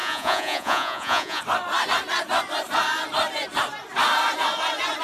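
A large group of men chanting loudly together in a dahira, a Sufi devotional chant, with a strong rhythmic pulse about three times a second. A fresh phrase begins about three and a half seconds in.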